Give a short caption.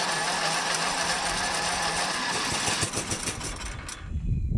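Riding lawn tractor's engine being jump-started from a rebuilt lithium jump pack, with its own battery dead at zero volts, on a cold day. A few clicks.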